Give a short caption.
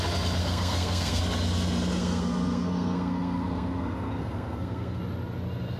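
Metrolink EMD F59PHR diesel-electric locomotive running loud at close range as it pulls away from a stop.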